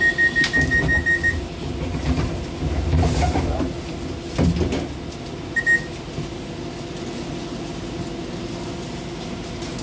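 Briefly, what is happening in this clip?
Docklands Light Railway train's door-closing warning.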